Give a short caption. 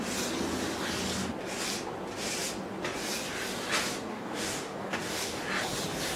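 Metal scraper spreading melted chocolate across a hard work surface.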